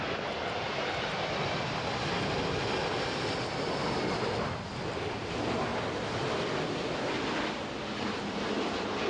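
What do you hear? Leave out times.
Twin-engine wide-body jet airliners passing low on final approach.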